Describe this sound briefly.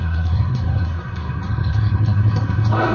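Freight diesel locomotive's multi-tone air horn blowing the grade-crossing signal: two long blasts, a short one, and a final long one, over the steady low rumble of the engine. A faint short blast sounds again a little later as the freight cars roll through the crossing.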